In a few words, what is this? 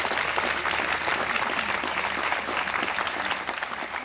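applause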